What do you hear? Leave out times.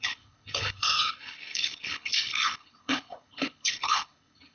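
A person chewing a toasted egg-and-cheese sandwich close to the microphone, in short irregular bursts of mouth noise.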